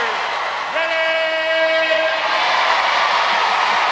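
A horn sounds one steady note for about a second and a half, the start signal for the event, over a cheering crowd in an indoor arena.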